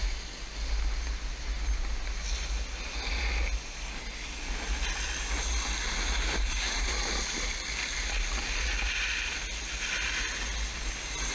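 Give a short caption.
Wind buffeting the microphone of a head-mounted action camera at speed, with the rush and scrape of a snowboard carving over hard groomed snow, swelling and easing with each turn.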